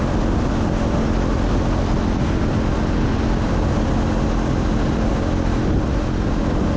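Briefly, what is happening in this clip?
Motorcycle engine running at a steady cruising speed under heavy wind noise on the microphone.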